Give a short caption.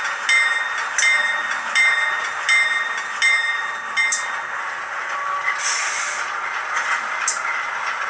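ESU LokSound decoder playing its GE 7FDL-16 diesel sound file (late exhaust) through a small speaker in an N scale Atlas Dash 8 model: the diesel engine sound runs steadily, loud for such a small speaker.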